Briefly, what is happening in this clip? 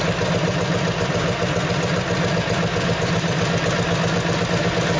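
1965 Harley-Davidson Panhead 74 ci V-twin idling steadily, its firing pulses even and unbroken.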